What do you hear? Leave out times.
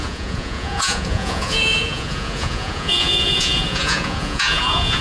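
Sharp metal clanks and knocks, about ten spread irregularly, as a steel treadle sewing-machine stand is moved and a metal part is set onto its frame, with a couple of brief ringing squeaks.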